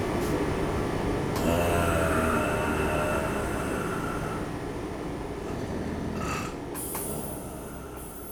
Man briefly emerges from anesthesia, Memorial Hermann Hospital, Houston, Texas
My father sleeps after an operation; snores, wakes up, says some stuff, falls asleep and snores some more. Whirring machines, people talking...
Tascam DR100 MK-2 internal cardioids
TX, USA, July 2012